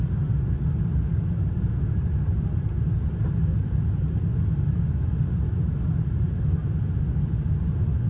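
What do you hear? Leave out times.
Steady low rumble of cabin noise inside a Boeing 787-8 airliner: engine and airflow noise heard from a passenger seat, even and unchanging.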